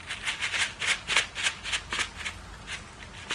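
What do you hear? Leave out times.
A sharp click.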